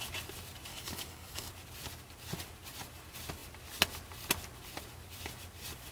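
Trading cards being flipped through by hand: soft, uneven rustles and ticks of card stock, with two sharper clicks a little past the middle.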